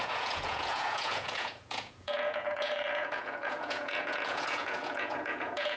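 Wooden balls rolling fast down a plywood serpentine marble-run track: a continuous rolling rattle with many small clacks as they hit the curved walls and each other. The rolling dips briefly about one and a half seconds in, and a steady hum runs under it after that.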